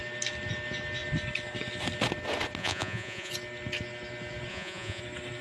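Small eating and handling noises as a child eats rice by hand from a plastic plate: scattered soft taps, then a quick cluster of sharp clicks a little past the middle, over a steady background hum.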